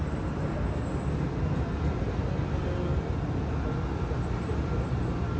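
Cargo ship's engine and propeller, a steady low rumble, churning the water at its stern.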